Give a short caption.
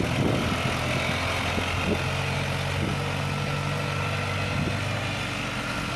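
Massey-Ferguson 165 tractor's four-cylinder gas engine running at low speed as the tractor is driven.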